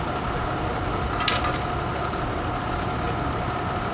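Steady low rumble of idling vehicle engines, with a constant two-note hum over it and one short sharp click about one and a half seconds in.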